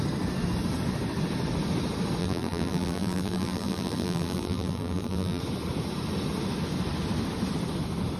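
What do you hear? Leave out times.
Light helicopter's turbine engine running at ground idle: a steady, unbroken rushing drone with a faint thin whine held at one pitch.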